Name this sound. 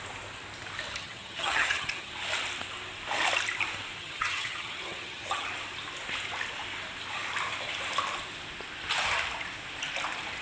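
footsteps in water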